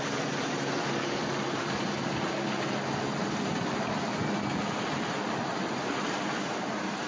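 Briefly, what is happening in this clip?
Surf washing onto a sandy beach, a steady rush of waves with a low engine hum underneath.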